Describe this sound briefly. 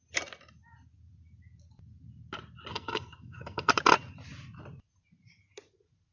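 Clicks and light metallic clinks from handling a Ryobi chainsaw's chain, bar and plastic sprocket cover during reassembly.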